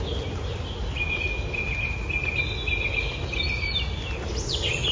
Birds and rain
Rain and birds, aren’t you a spoilt lot.
Birds, field-recording, nature, rain, weather